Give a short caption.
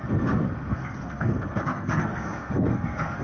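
Tractor-drawn Grimme SE 260 potato harvester digging and running, a steady mechanical clatter with irregular low thumps.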